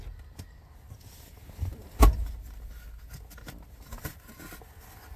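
Handling noise from a styrofoam takeout box and plastic fork: small clicks and rustles, with one sharp knock about two seconds in.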